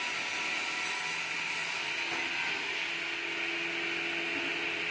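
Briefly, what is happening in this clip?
A sawmill's large circular blade runs steadily while ripping a log fed past it on a sliding carriage.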